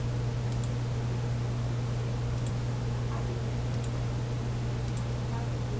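Computer mouse button clicks: a few faint, sharp clicks scattered through, some in quick pairs, over a steady low hum.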